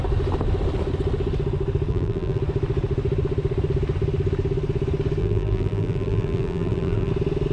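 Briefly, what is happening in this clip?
Motorcycle engine running steadily at an even, low pitch.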